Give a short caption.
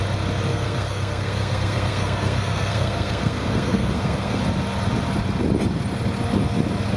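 Caterpillar 225 excavator's diesel engine running steadily under load as it digs and swings, with a few sharp knocks through the loading cycle.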